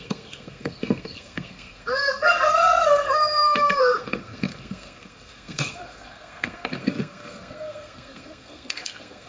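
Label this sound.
impact wrench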